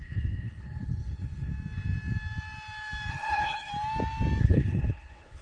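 Electric ducted-fan motor of a mini RC MiG-15 jet in flight: a high, steady whine that slides slowly down in pitch, with a rush of air growing loudest as the jet passes close about two and a half to three and a half seconds in, then the whine steps up a little.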